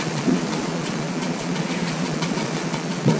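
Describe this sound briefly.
A tin of Old Bay seasoning being shaken over fish: a few faint ticks and taps.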